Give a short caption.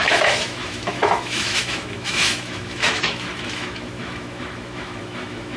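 Unboxing handling noise: plastic wrapping crinkling and rustling, with knocks of packaging and items against a cardboard box and the floor.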